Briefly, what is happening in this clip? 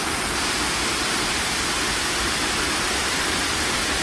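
Waterfall pouring into its plunge pool: a steady, unbroken rush of falling water.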